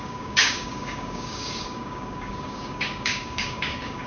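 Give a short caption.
Chalk tapping and scratching on a blackboard as symbols are written: short, sharp clicks scattered irregularly.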